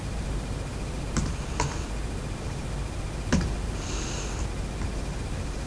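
Four separate keystroke clicks on a computer keyboard, spaced unevenly, over a steady low hum.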